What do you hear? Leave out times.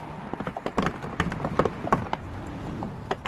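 Scattered clicks, taps and knocks of hands and tools working on the underside of a car.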